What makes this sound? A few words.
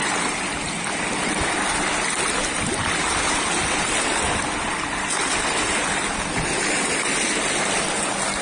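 waves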